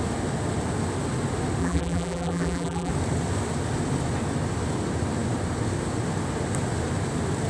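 Steady drone and hiss of heavy machinery running, even throughout with no distinct rhythm.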